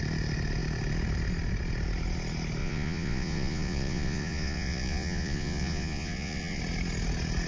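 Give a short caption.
Stihl two-stroke chainsaw engine running steadily and loudly.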